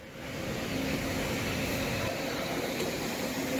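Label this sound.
traffic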